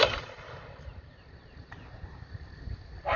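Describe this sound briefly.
A 37mm launcher firing a homemade chalk round on a light 10-grain charge of Triple F Pyrodex.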